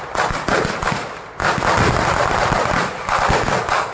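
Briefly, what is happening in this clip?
A dense barrage of firecrackers going off on the ground in rapid, near-continuous bangs and crackling.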